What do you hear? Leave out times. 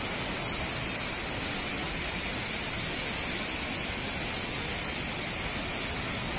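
Waterfall in spate, a heavy flow of water crashing over rocks with a steady, loud rush.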